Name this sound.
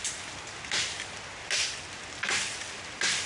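wood chopping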